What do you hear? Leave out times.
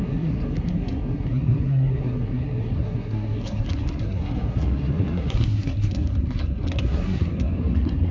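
Car or truck driving, heard from inside the cab: a steady low engine and road rumble.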